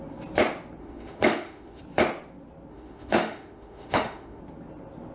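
Kitchen knife slicing peeled apples and striking the cutting board: five separate chops, a bit under a second apart.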